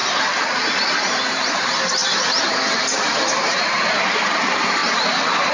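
Shallow stream running over stones, a steady rushing hiss, with brief high bird chirps scattered through it.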